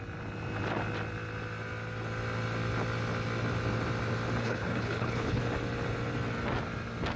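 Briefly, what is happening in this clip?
Yamaha 150cc single-cylinder motorcycle engine running at a steady cruise, its note drifting gently up and down with road speed, with wind rushing over the camera microphone.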